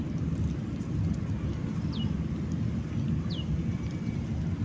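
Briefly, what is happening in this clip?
Small birds calling.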